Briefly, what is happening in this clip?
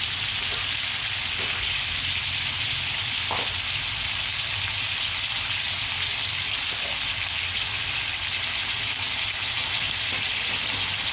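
Pork cutlets coated in minced lemongrass frying in hot oil in a stainless steel pan: a steady high sizzle.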